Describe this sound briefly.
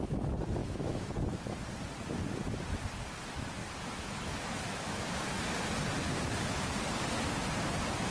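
Lake Superior waves breaking and washing over a rocky shoreline, continuous surf with strong wind buffeting the microphone.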